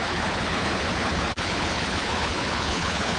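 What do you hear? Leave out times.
Water gushing through a canal lock's wooden gates into the stone lock chamber.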